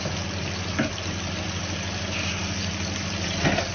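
Trout fillets frying in a pan and a cream sauce reducing, a steady sizzle over a steady low hum, with two light knocks, about half a second in and near the end.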